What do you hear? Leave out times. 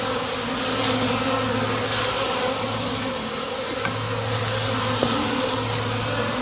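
Honeybees buzzing as they fly around an opened top-bar hive.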